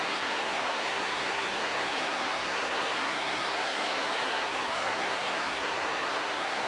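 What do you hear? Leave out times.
Steady, loud rushing noise with no breaks or rhythm.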